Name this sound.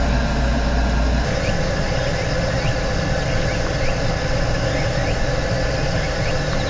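plastic packaging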